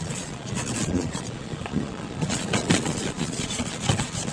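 Ice scraper rasping frost off a frozen car window in short, irregular strokes, with the car's engine running underneath while its heater has not yet cleared the glass.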